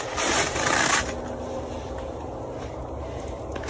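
Rustling handling noise from a fishing rod and reel being worked over a hooked fish, lasting about the first second, then faint low background with a single click near the end.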